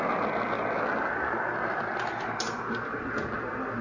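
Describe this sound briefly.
Static hiss from a portable AM radio's speaker.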